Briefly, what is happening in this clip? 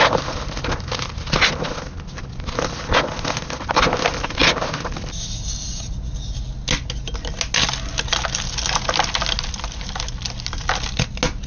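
Blocks of gym chalk being crushed and crumbled by hand, breaking apart into chunks and powder. Dense, irregular crunching and crackling.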